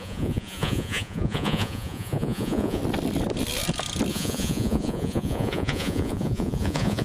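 Steady rumble of wind on the camera microphone mixed with BMX bike tyres rolling over skatepark concrete. Scattered clicks and knocks run through it.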